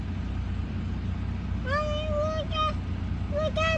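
A steady low rumble, with a high, drawn-out voice-like call lasting about a second from about two seconds in, and shorter ones near the end.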